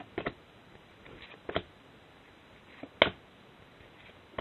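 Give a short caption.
Football trading cards being handled and flipped through in a stack: a handful of light, separate clicks and ticks from the card edges.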